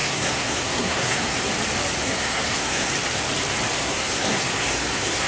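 Steady rain-like hiss of water over an outdoor diving pool. Near the end comes a sudden louder splash as the two synchronized divers hit the water.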